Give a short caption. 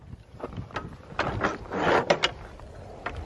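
Metal latch of a wooden field gate clicking and clanking as the gate is unlatched and swung open: a string of sharp knocks.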